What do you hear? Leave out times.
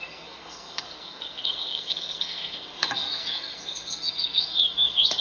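Birds chirping continuously.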